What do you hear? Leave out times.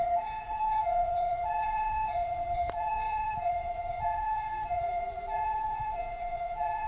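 Japanese ambulance siren sounding its two-tone "pi-po" call, a higher and a lower note alternating evenly and repeating without a break.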